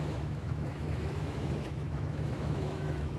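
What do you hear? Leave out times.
Wind blowing on the microphone, rising and falling in gusts, over a steady low hum.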